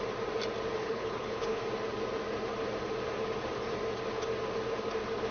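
Steady, faint electrical hum made of a few fixed tones, with a few soft ticks.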